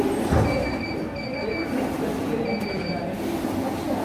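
Banknote counting machine running and feeding notes through as its count climbs, with a thin high whine in two spells. A low thump comes about half a second in.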